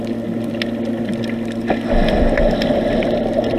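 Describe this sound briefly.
Underwater sound heard through a GoPro's housing as it lies on the sea floor: a muffled wash of moving water over a steady low hum, with scattered faint clicks.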